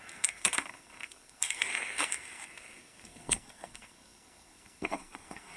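Handling noises of an electric heat gun and its hard plastic carrying case: scattered light clicks and knocks, with a short rustle about one and a half seconds in and a sharper click about halfway through.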